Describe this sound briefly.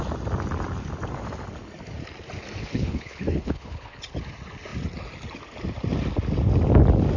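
Wind rushing over the microphone and water washing along the hulls of a Hobie 16 catamaran under sail.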